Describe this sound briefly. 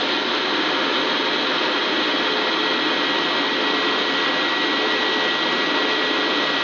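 Hoover Senior upright vacuum cleaner switched on and running through its tool hose, the nozzle sucking dust off a cloth vacuum bag.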